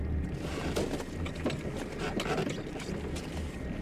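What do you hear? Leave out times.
A car crash heard from its own dash cam.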